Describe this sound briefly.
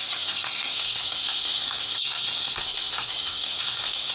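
Small solar fountain jet splashing into a birdbath, a steady light patter of drips.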